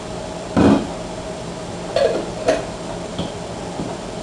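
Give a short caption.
Kitchen utensils knocking and clinking against a bowl and measuring cup while sweet relish is measured out for tartar sauce, over a steady hum.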